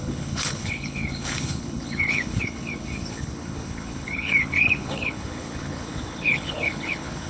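A small bird chirping, short falling notes in clusters of two to five, several times over a low rumble. A sharp click sounds once, under half a second in.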